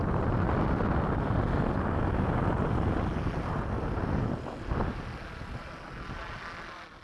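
Wind buffeting the microphone, a rough low rumble that stays loud for about five seconds and then eases off.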